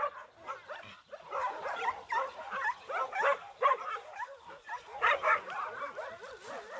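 A group of dogs barking and yelping together: many short, overlapping barks throughout.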